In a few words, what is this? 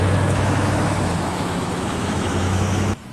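car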